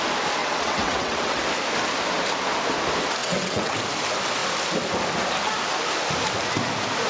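Steady splashing and sloshing of swimming-pool water, stirred by a swimmer doing front crawl, in an indoor pool.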